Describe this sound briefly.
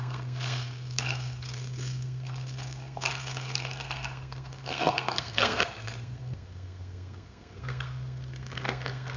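Slime being squeezed and stretched by hand, giving irregular crackling and crunching clicks.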